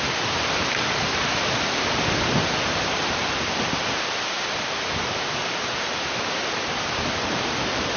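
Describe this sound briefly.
Steady outdoor wind noise: an even rushing hiss.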